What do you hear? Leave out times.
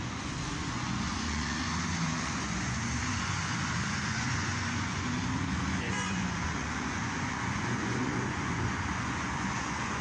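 Road traffic on a busy city street: a steady wash of car and van noise, with engine hum rising and falling as vehicles pass.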